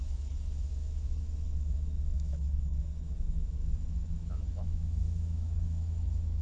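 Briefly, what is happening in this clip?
Steady low cabin rumble of a Suzuki Every kei van underway, engine and road noise heard from inside.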